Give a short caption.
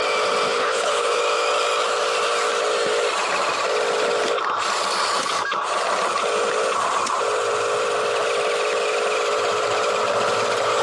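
A Huina RC dump truck's small electric drive motor and gearbox whining as it drives, with a steady buzzy whine that stops and restarts several times in short spells as the throttle is let off and reapplied.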